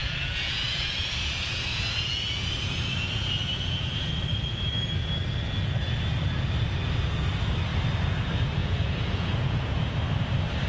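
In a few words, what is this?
jet engine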